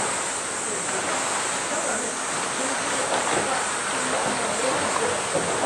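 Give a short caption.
Water sloshing and splashing as a polar bear pushes and rolls a plastic drum through the shallow edge of its pool, over a steady high-pitched drone.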